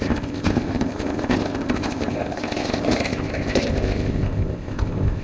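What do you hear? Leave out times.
Kona Manomano mountain bike rolling down a dry dirt-and-gravel trail: steady tyre rumble and crunch, with many sharp clicks and rattles from the bike over bumps.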